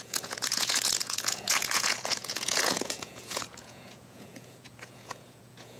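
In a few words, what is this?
foil wrapper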